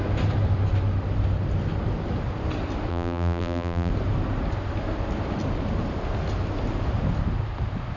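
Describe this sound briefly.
City street traffic noise.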